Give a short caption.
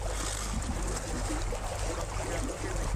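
Icy lake water splashing and trickling among broken ice and slush as people in a hole in the ice clamber onto its edge.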